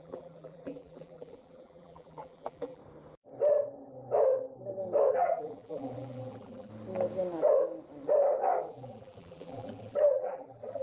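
A dog barking over and over, a dozen or so short barks, starting about three and a half seconds in. Before that, a spatula clicks a few times against a wok over a steady hum.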